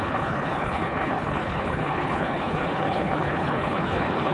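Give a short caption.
Embraer E195-E2 jet airliner's Pratt & Whitney geared turbofans running at takeoff power during the takeoff roll.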